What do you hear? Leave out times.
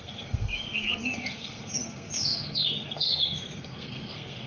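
Small birds chirping in the background: many short, high chirps and quick falling notes, scattered irregularly throughout.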